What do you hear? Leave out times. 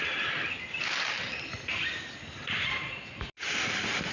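Footsteps through forest undergrowth, with leaves and brush swishing against the body in uneven bursts.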